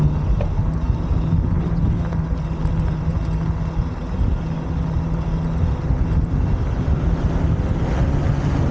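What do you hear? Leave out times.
Moped engine running as the bike rides along.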